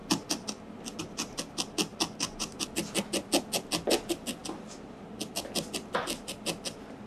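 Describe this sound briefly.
Felting needle stabbing rapidly into a small piece of wool held over a foam felting pad.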